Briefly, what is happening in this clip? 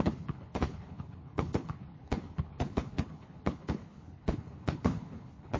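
Starmine fireworks: aerial shells fired in rapid succession and bursting with sharp bangs.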